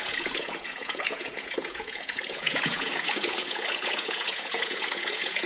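Water pouring from an opened steam-boiler pipe fitting and splashing into a bucket of muddy sludge water, a steady rush. The piping is being drained to flush out mud and sludge.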